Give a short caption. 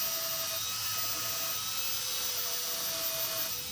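Narrow-belt power file (finger belt sander) grinding down a fresh weld on a steel floor pan: a steady high-pitched motor whine over a hissing grind.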